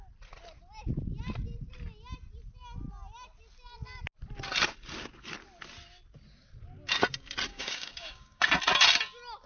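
Steel shovel blade scraping and digging into dry, stony soil, several gritty strokes in the second half.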